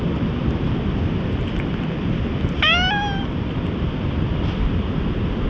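A tabby stray cat meows once, about halfway through: a short call that rises and then holds.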